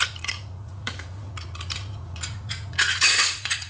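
Small metallic clicks and taps from handling the parts of an opened hard disk drive. About three seconds in comes a louder scraping metal rattle as a platter and its spacer ring are worked off the spindle.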